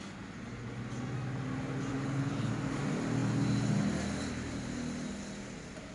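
A road vehicle passing by, its low engine rumble swelling to a peak about three and a half seconds in and then fading away.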